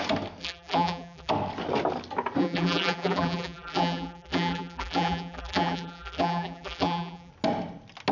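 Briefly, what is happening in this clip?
Short axe chopping into a round log to cut a corner notch.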